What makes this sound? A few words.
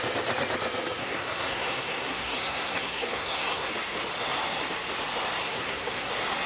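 freight train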